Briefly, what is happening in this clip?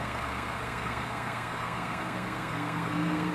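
Bombardier R179 subway train humming steadily at the platform.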